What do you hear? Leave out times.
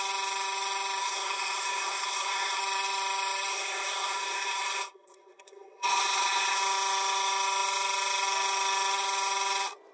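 Scroll saw running with a steady, high-pitched buzz as its blade cuts a thin wooden owl pattern. The buzz comes in three stretches, each breaking off abruptly, with quieter gaps of light clicks between them.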